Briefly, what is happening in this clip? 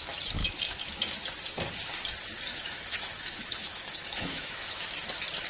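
Potato pieces frying in hot oil, a steady crackling sizzle, with a few low knocks now and then.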